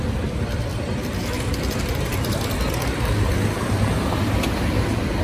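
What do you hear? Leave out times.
Street traffic: cars driving past with a steady low rumble of engines and tyres.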